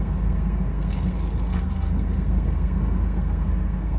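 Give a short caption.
Boat engine running steadily at slow trolling speed, a constant low drone.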